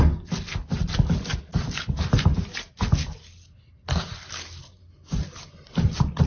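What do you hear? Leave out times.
A hand mixing and kneading a raw filling of ground meat, rice, tomato paste and olive oil in a wooden bowl.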